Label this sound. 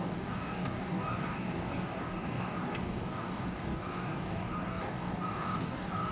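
truck engine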